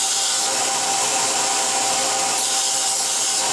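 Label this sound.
belt sander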